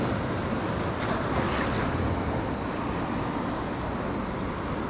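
Ocean surf washing and churning around rocks: a steady rush of moving water.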